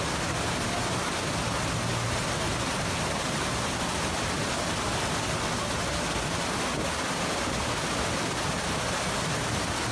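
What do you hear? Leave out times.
FlowRider wave machine's sheet of pumped water rushing steadily over the surf surface.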